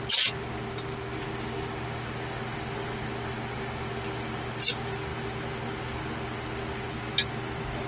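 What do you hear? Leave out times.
Loose pieces of paper being handled.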